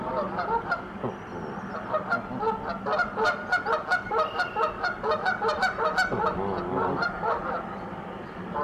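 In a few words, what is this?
goose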